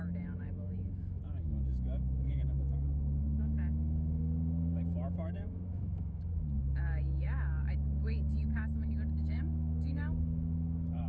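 Car engine and road drone heard inside the cabin while driving, a steady low hum. Its pitch drops suddenly about one and six seconds in, then climbs again. It cuts off shortly before the end.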